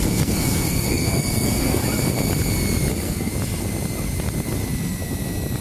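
Bee Challenger e-bike's 750 W electric motor whining steadily under wide-open throttle, with wind and tyre noise underneath.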